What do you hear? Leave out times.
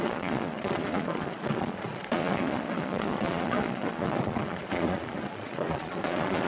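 Aerial firework shells bursting, first as separate sharp bangs in quick succession.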